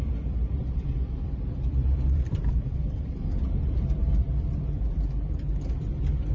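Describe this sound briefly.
Car cabin noise while driving.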